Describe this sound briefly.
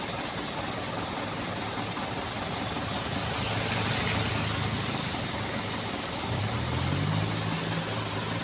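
Diesel truck engines idling steadily in a queue of waiting trucks.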